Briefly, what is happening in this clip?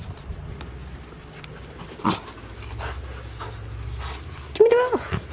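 Corgi panting near the microphone.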